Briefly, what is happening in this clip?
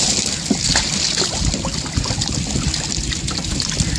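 Water sloshing and splashing as a person wades chest-deep inside a bamboo-screen fish trap, working a hand net through the water, with short sharp splashes scattered through.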